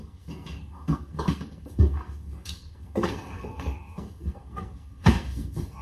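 Scattered rustles, scrapes and knocks of hands working a sheet of sound-deadening mat into the inner cavity of a Toyota GR Supra door, with a couple of louder thumps against the door's sheet metal.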